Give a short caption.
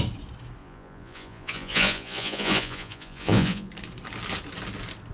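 A metal spoon and a silicone spatula stir and scrape a wet marinade around a plastic bowl, in long stretches with brief breaks.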